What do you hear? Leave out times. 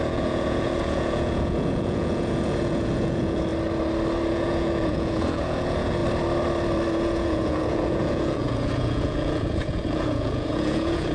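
Honda CRF450X dirt bike's single-cylinder four-stroke engine running at a fairly steady cruise on a dirt road, its pitch rising and dipping slightly now and then.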